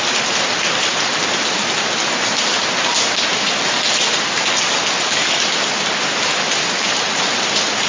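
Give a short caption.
Steady rain falling, dense with many small drop impacts on a wet hard surface, even and unbroken throughout.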